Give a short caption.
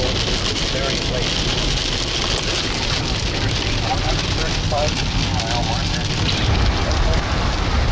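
Rain on a moving vehicle mixed with road noise, heard from inside the vehicle.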